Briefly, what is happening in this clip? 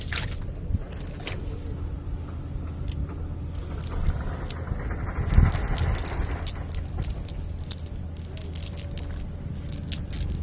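Scattered small clicks and rustles of a wet nylon fishing net being handled as fish are picked out of it, over a steady low rumble.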